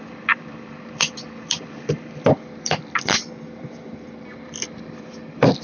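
IWISS SN-01BM ratcheting crimp tool clicking as its handles are squeezed down on a JST XH terminal: about ten short sharp clicks, unevenly spaced, with two louder clacks near the end.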